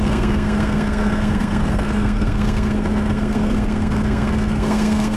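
Kawasaki Z900's inline-four engine running at a steady highway cruising speed, its note held level, under heavy wind rush on the microphone.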